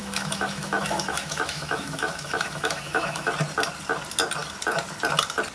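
A wire whisk beats wet banana-bread batter of mashed banana, butter and egg in a glass bowl. It makes a quick, even rhythm of about five strokes a second, with the whisk tapping the glass. The whisking stops near the end.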